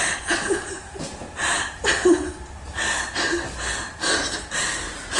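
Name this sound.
laughter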